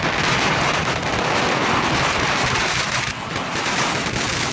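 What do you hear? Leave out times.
Steady wind rush with crackling over a phone microphone, held by a rider on a moving Can-Am Spyder three-wheeled motorcycle.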